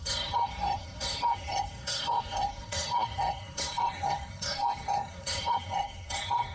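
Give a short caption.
Engstler 4162 weight-driven one-day Black Forest cuckoo clock calling the hour.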